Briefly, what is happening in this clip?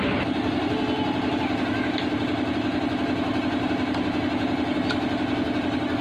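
A motor running steadily with an even hum, its pitch holding level throughout, with voices talking underneath.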